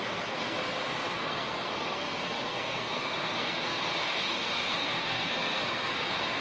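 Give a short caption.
Boeing 787-9 airliner's Rolls-Royce Trent 1000 turbofan engines running at low taxi power: a steady jet whine and rush with a faint high tone, growing slightly louder as the aircraft taxis closer.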